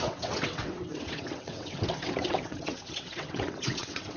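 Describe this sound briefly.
Water sloshing and splashing as a plastic can is dipped into and tipped over a tub, in irregular pours with scattered knocks.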